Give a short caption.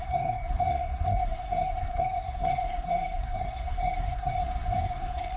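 Railway level-crossing bell ringing in a steady, even rhythm as a Nishitetsu 8000 series electric train approaches.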